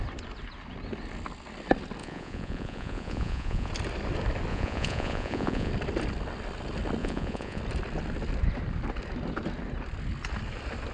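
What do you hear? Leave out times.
Mountain bike rolling down dusty, rocky singletrack: tyres crunching over dirt and loose stones, with frequent sharp rattles and clicks from the bike and wind on the microphone.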